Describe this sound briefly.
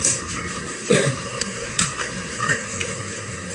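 Scattered metal clinks and knocks from handling a cordless circular saw and its blade-change tool during a blade swap.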